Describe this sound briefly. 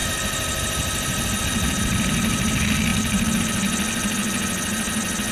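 Bell helicopter in flight, heard from inside the cabin: a steady engine and rotor drone with several constant high whining tones.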